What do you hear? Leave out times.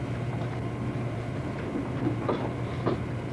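Steady low hum under a constant hiss.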